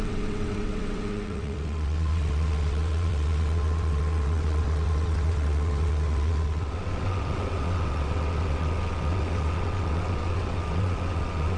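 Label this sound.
tractor engine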